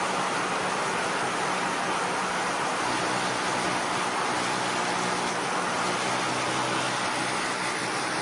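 Packaging line machinery running steadily: a loud, even machine noise with a low hum underneath. It cuts off suddenly near the end.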